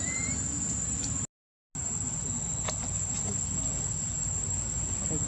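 Steady high-pitched drone of insects in outdoor forest, over a low rumble, with a short rising chirp right at the start. The whole sound cuts out for about half a second near the middle, then resumes.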